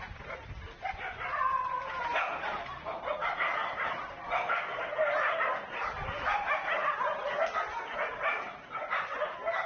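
Dogs whining and yipping, several high voices overlapping almost without a break.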